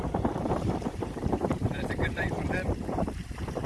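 Wind buffeting the microphone in a steady low rumble, with a few faint spoken words about two seconds in.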